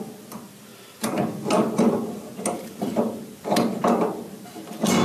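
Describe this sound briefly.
A small metal wrench working the tight thermocouple nut on a furnace gas valve: irregular metallic clicks and scrapes of tool on fitting, over a faint steady low hum.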